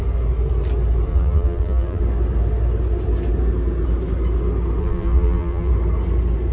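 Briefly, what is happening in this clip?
Steady low rumble of a moving sleeper train heard from inside the compartment.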